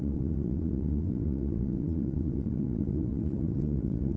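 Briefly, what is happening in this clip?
Steady low rumble of a Boeing 737's jet engines and airflow, heard inside the passenger cabin as the airliner climbs out after takeoff.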